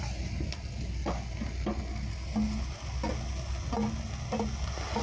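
Cooked beef being stirred into frying onion masala in a metal pan: a spoon knocking against the pan about every half second over a soft sizzle.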